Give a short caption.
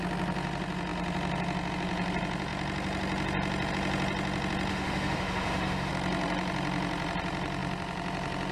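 1966 David Brown Selectamatic 990's four-cylinder diesel engine running steadily at idle.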